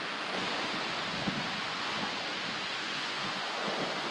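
Steady rushing wind noise, fading in at the start and out near the end.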